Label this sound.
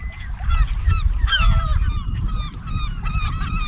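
gulls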